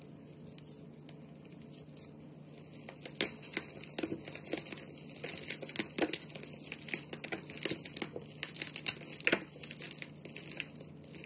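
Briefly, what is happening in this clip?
Reformed gym chalk mixed with glitter being crumbled and crushed by hand: dry crunching and crisp crackling as chunks break and powder is squeezed.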